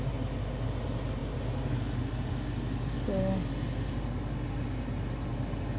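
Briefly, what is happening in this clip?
Steady mechanical hum and hiss from a running appliance.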